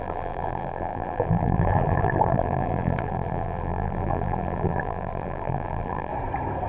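Muffled underwater ambience in a diving pool: a steady hum with low gurgling rumbles that swell up about one and a half seconds in and again later.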